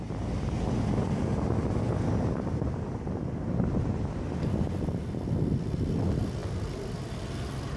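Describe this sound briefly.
Wind rushing over the microphone of a camera mounted on a moving road bike, a steady rumble, mixed with passing road traffic.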